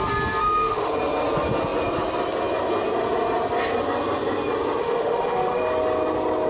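Battery-powered G-gauge model train running along garden track close by: a steady whir and rattle of the motor and wheels on the rails. About five and a half seconds in, a steady held chord of several tones starts over it.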